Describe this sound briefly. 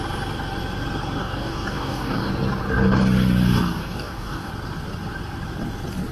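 Steady traffic rumble.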